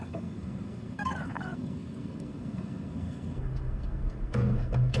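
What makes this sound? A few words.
baking tray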